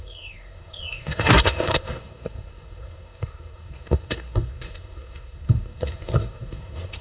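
Male northern cardinal whistling three falling notes, then a loud thump about one and a half seconds in followed by scattered taps and knocks as the bird strikes and pecks at the car's side mirror and window.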